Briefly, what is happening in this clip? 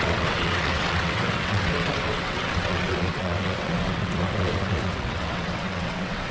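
HO-scale model trains running on the layout.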